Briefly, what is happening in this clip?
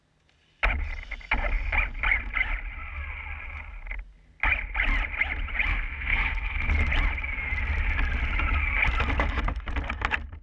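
Losi XXX-SCT RC short-course truck driving on snow, heard from a camera on its body: its motor and gears whine in rising and falling bursts over a heavy rumble and clatter from the tires and chassis.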